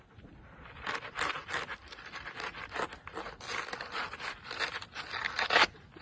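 Fillet knife scraping along a trout fillet as the skin is cut free, a quick run of short rasping strokes that stops abruptly a little after five and a half seconds in.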